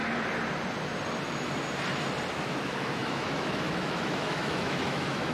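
Steady noise of heavy city street traffic, an even wash with no single vehicle or event standing out.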